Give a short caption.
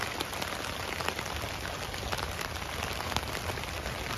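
Steady rain falling on a tent's fabric, heard from inside the tent: an even hiss dotted with many individual drop taps.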